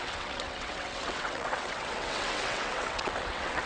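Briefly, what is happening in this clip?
Sea water lapping around a stand-up paddleboard and small waves washing onto a pebble shore, with wind rumbling on the microphone.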